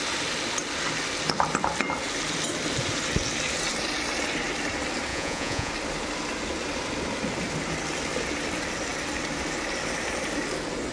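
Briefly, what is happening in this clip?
Onions, tomatoes, green chillies and peanuts sizzling steadily as they fry in oil in a kadai.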